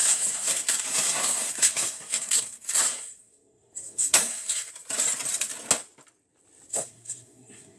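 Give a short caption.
A CRT television being smashed: many sharp hits on its glass and casing, with shards of broken glass clinking and scattering between the blows.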